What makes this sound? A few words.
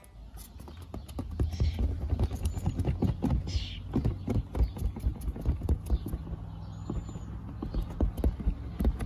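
knocking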